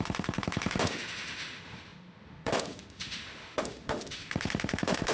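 Live fire from several M16-type rifles: a rapid string of shots, a few single shots about three seconds in, then another rapid string that cuts off abruptly near the end.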